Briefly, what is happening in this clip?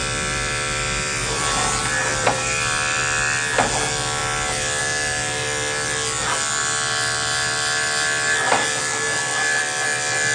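Electric pet grooming clippers running steadily as they shave a dog's coat, with a few short knocks along the way.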